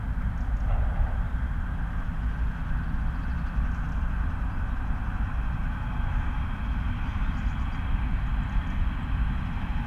Moorlinse, Berlin Buch - near the pond, ambience
11:19 Moorlinse, Berlin Buch
Deutschland, December 2020